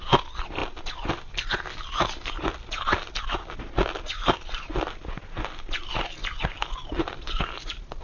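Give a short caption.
Crushed ice being bitten and chewed, a fast, continuous crunching of ice between the teeth, picked up close by a clip-on microphone.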